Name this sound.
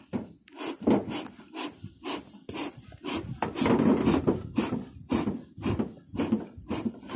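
beehive frames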